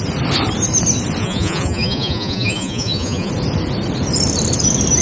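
Songbirds singing: quick high chirps and short warbling trills over a faint steady outdoor hiss, with a short louder noise just before the end.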